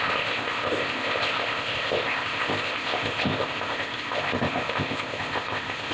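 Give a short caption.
Food frying in hot oil in a wok on a gas stove: a steady sizzle with occasional light clicks as it is stirred.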